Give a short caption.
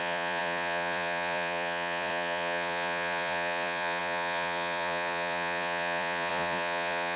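Handheld hot-air heat tool switched on and blowing steadily, with a low motor hum, as it dries a wet coat of crackle medium on card to speed up the crackling.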